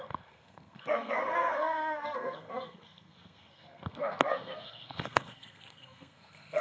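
A dog barking in three drawn-out, wavering bouts, with two sharp clicks in between.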